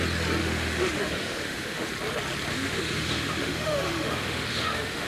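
A propeller aircraft's engine running steadily, a low hum that fades shortly before the end, with people chatting in the background.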